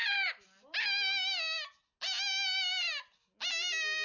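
Small dog yowling in four long, high, wavering cries in a row, each about a second long. These are distress or protest cries at being held and handled.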